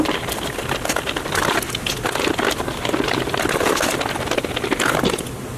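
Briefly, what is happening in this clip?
Cardboard box crinkling and rustling under the hands.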